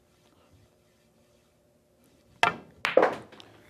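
A pool shot: the cue tip strikes the cue ball, then about half a second later a sharp clack as the cue ball hits the object ball. The shot is a stun shot on the five ball.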